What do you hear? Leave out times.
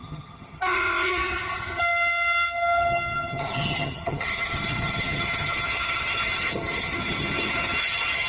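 Frecciarossa 1000 (ETR 1000) high-speed electric train sounding two horn blasts.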